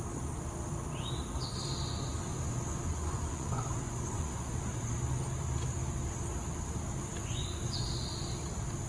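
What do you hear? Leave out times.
Steady high-pitched chorus of insects trilling.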